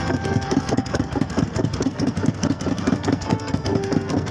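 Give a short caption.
Small single-cylinder petrol engine of a long-tail boat motor running steadily under way, a rapid even clatter.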